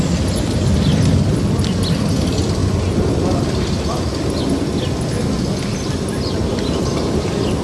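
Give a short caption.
Wind buffeting the microphone outdoors: a steady low rumble, with faint short high chirps scattered through it.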